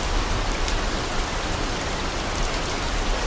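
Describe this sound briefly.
Steady rain falling, with scattered drop ticks over an even hiss.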